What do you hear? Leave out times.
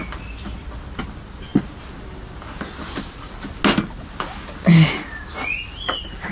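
Hands working the red plastic housing of an Eta Neptun vacuum cleaner during disassembly: scattered clicks and knocks.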